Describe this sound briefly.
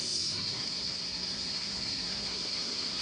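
Case 2.3-tonne mini excavator's diesel engine running, with a steady high whine over it. The engine note dips and shifts under load as the boom and bucket are worked.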